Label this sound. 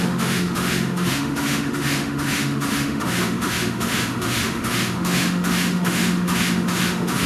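scrubbing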